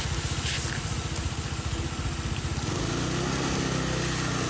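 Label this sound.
engine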